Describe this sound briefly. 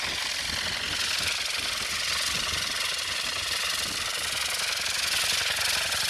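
Rocket engines on the rotor tips of the Intora rocket helicopter firing in flight.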